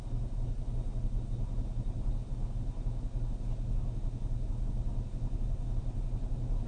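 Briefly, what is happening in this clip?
Steady low rumble inside a Dodge Caravan minivan's cabin while it sits idling.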